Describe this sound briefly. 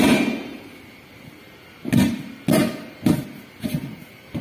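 A series of sharp thuds, each with a short ring after it.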